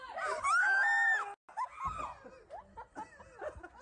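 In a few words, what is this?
human voice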